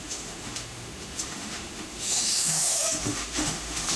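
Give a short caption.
Curling ribbon being pulled along a scissors blade: faint ticks and rustles.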